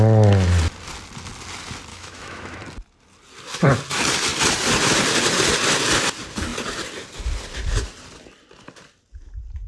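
Plastic postal satchel and tissue-paper wrapping crinkling and rustling as they are pulled open and the contents unwrapped, loudest in the middle. A short vocal sound from the person opens it.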